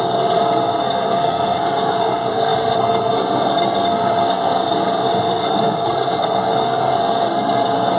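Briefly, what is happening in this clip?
Electric drive of a Visco Jet tote mixer running at constant speed, a steady hum with a few fixed whining tones, its shaft stirring thick orange juice concentrate.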